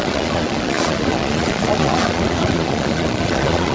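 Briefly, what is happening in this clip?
Surf washing in over the shallows with wind noise on the microphone, and a couple of faint sharp clicks.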